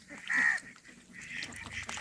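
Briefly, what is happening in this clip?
White domestic duck dabbling its bill in wet mud and shallow water.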